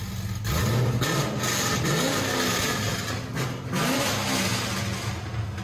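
Car engine with long-tube headers, high-flow cats, an X-pipe and straight pipes ending in turndowns, idling and then revved in about four quick throttle blips, starting just under a second in.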